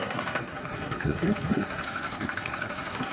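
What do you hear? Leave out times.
Kubota ZT155 single-cylinder diesel engine on a walking tractor running steadily under load as it ploughs a flooded rice paddy, with uneven low rumbling throughout.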